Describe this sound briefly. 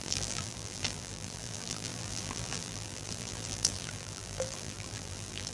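Falling wet snow and drips in snow-laden woods.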